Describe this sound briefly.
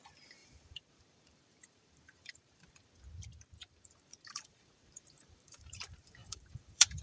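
Small clicks and crackles of a handline and hooks being handled.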